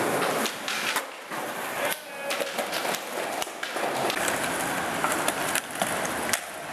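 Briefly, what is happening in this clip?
Skateboard wheels rolling over concrete and paving stones, with sharp clacks of the board hitting the ground.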